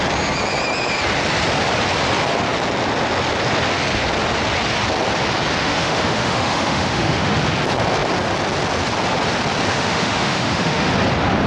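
Fireworks going off overhead in a dense barrage, the bursts and crackle merging into one continuous, steady wash of noise, with a brief whistle about half a second in.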